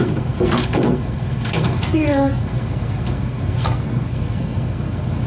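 Cotton fabric being folded and handled on a cutting mat, with a few light knocks and taps. A short falling vocal hum comes about one and a half seconds in.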